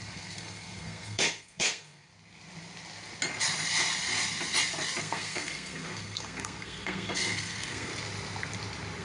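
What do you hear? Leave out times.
Steel ladle stirring a yogurt curry in a stainless steel pot, scraping and clinking against the pot's sides, over a steady low hum.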